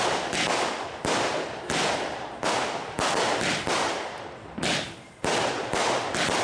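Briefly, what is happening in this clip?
Consumer aerial fireworks, a multi-shot repeater cake, firing a long rapid string of shots.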